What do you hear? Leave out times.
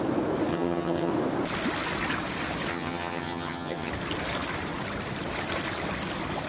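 Steady rush of water over shallow river rapids.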